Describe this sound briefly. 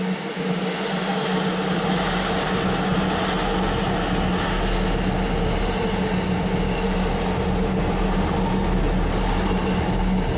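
Electric train running on the Chuo Line out of view.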